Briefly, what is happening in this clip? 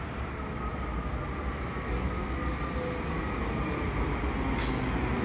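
SEPTA Regional Rail electric multiple-unit train approaching and running past on the far track.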